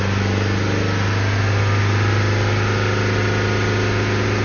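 Toyota Fortuner's diesel engine running steadily just above idle. The running is smooth with no knock, as the engine's knocking and misfire have been repaired.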